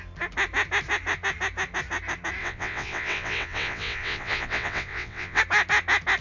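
A duck call blown in a long run of quick, loud quacks, about four a second, easing off in the middle and coming back loudest near the end.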